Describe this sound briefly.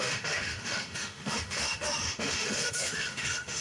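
Freight train of steel coil cars rolling past at close range: steel wheels on rail making a steady rolling noise with frequent irregular knocks and clanks.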